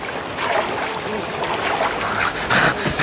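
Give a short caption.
Soft lapping of lake water around a boat coming in to shore.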